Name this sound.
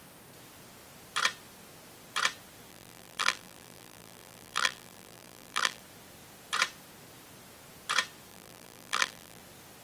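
click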